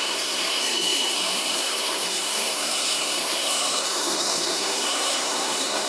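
Leister Twinny T hot-air wedge welder running as it welds a seam in plastic liner sheets. Its hot-air blower makes a steady blowing noise with a thin high steady whine.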